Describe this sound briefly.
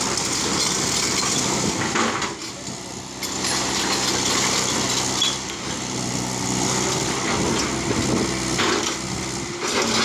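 JCB tracked excavator's diesel engine running steadily under load while its bucket digs and scrapes through loose quarry rock, with rocks knocking and clattering throughout.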